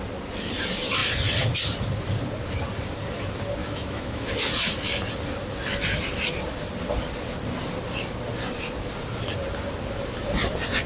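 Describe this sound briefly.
Duster wiping a whiteboard in broad strokes.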